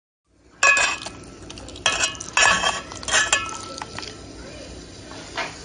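Metal utensil clinking and scraping against a stainless steel bowl while seasoned oxtail pieces are turned in it. The sound starts after about a second of dead silence, with several sharp clinks; the loudest comes about a third of the way in and fainter ones follow.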